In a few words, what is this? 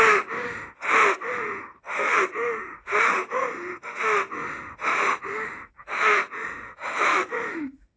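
breathing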